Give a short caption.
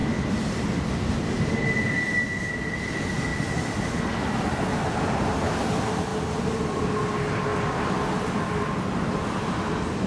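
Freight cars of a loaded grain train (covered hoppers) rolling past with a steady rumble of wheels on rail. Wheel flanges squeal over it.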